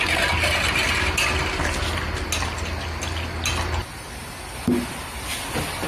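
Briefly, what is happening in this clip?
Border collie eating from a metal bowl, the bowl clinking and scraping on a concrete floor.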